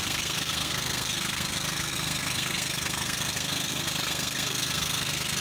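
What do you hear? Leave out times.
Engine of an outrigger banca boat running steadily underway, a very loud noise.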